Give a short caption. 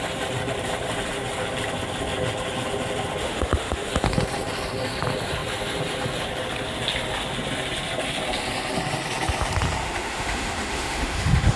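Steady rush of flowing water.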